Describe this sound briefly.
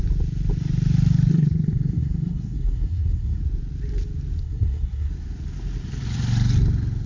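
Motor scooters passing on a narrow road over a steady low rumble.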